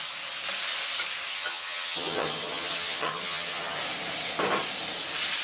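Sliced shiitake mushrooms sizzling in oil in an iron wok, being stir-fried, with a metal spatula scraping and clacking against the wok a few times as it is tossed.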